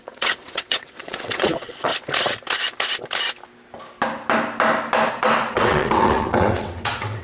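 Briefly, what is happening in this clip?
Cordless ratchet and tools working the sump bolts of a hoisted engine.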